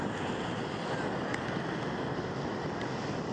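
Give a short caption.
Steady rushing wind noise buffeting the microphone while riding, with a few faint ticks.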